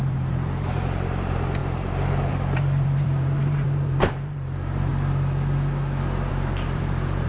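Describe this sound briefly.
Toyota Soarer's 1JZ-GTE 2.5-litre twin-turbo inline-six idling steadily, a smooth low hum.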